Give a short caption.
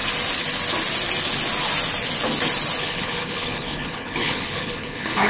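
Greens, potato and jackfruit seeds sizzling in a hot metal wok.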